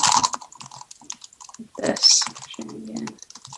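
Typing on a computer keyboard: a quick flurry of key clicks at the start, then lighter, scattered keystrokes as a line of code is entered.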